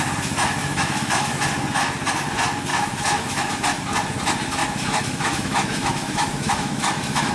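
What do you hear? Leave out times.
Several ride-on live steam locomotives chuffing together, their exhaust beats overlapping over a steady hiss of steam.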